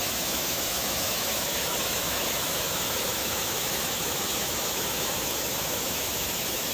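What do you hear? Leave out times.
Waterfall pouring over a sandstone ledge into a rock pool.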